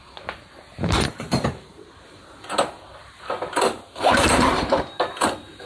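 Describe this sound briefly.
Recoil-starter pulls on a new 200 cc small single-cylinder engine: several short clattering bursts.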